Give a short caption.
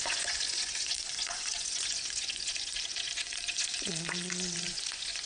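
Hot oil sizzling and crackling in a frying pan as kingfish steaks are fried and lifted out with a spatula, with scattered sharp clicks and pops.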